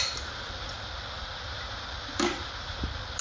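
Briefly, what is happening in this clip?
Cheese knives and a fork being handled and set down: scattered light metal clinks and taps, a dozen or so at irregular intervals.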